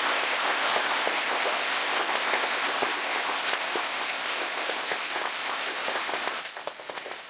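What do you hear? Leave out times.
Steady rain, an even dense hiss of drops falling on leaves and surfaces.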